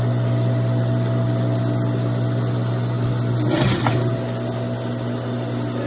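Industrial sewing machine's motor humming steadily while the ruffle is pleated under the needle, with a brief burst of noise about three and a half seconds in.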